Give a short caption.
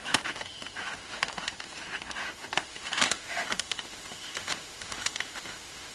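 Foil freeze-dried meal pouch (Mountain House) crinkling and rustling in clusters as it is handled, opened and folded.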